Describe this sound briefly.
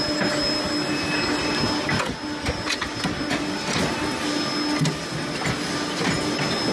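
Automatic chain-making machine running: a steady mechanical hum with frequent, irregular metallic clicks and knocks as links are bent and formed.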